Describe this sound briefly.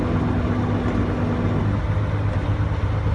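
Heavy truck's diesel engine running steadily at low revs, heard from inside the cab as a low drone.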